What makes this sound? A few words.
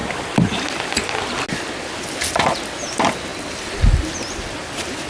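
bamboo chopping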